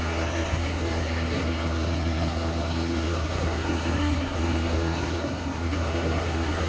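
Diesel engine of a Cat 305.5E mini excavator running steadily with a low, even hum while the machine digs and grades dirt.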